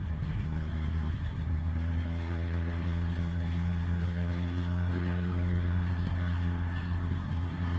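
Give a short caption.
Paramotor engine running steadily.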